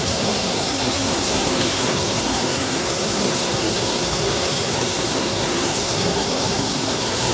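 Steak and butter sizzling in a hot nonstick frying pan, a steady hiss, with the range hood exhaust fan running underneath.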